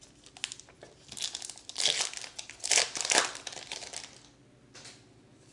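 Topps Gypsy Queen trading-card pack wrapper being torn open and crinkled in a burst of rustling about three seconds long, loudest in the middle. A couple of faint taps follow near the end.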